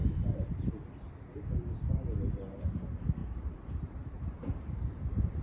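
Wind buffeting the microphone in irregular gusts, with small birds chirping; a short falling trill comes about three and a half seconds in.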